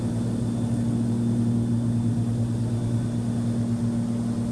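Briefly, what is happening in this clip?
Cabin drone of a Cessna 340's twin turbocharged piston engines and propellers in flight.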